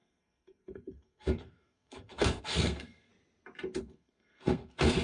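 Cordless electric screwdriver running in five short bursts, the longest about a second near the middle, backing screws out of the unit's steel top cover plate.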